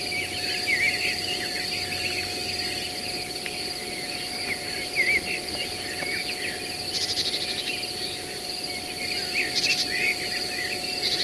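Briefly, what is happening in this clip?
Crickets chirping.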